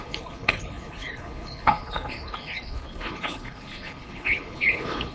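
Scattered knocks, scrapes and leaf rustles of a person climbing down through tree branches by hand and bare foot, with a couple of short chirps about four and a half seconds in.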